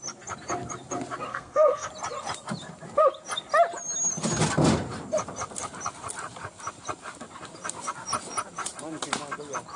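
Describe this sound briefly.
Hunting dogs barking and whining in short bursts, on and off, with people's voices in the background.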